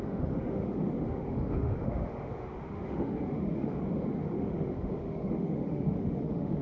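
Steady wind buffeting the microphone, a loud low rumble, mixed with surf washing on the shore.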